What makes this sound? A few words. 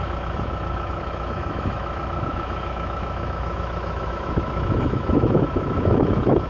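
backhoe engine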